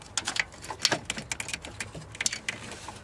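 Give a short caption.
Clutch cable end being worked at the gearbox's clutch release lever by hand: scattered small metallic clicks and clinks, irregular and unevenly spaced.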